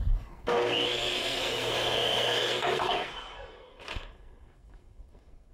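DeWalt miter saw crosscutting a walnut board: the motor starts and the blade cuts with a steady high whine for about two and a half seconds, then winds down with a falling whine. A brief knock follows.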